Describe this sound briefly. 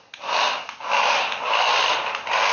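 Toy RC cars' small electric gear motors whirring and their tyres scrubbing on a tile floor, in repeated swells as the cars speed up and drift.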